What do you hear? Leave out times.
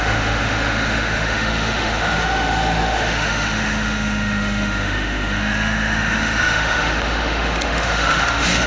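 Snowmobile engine running steadily at speed, its pitch rising and dipping slightly as the throttle changes.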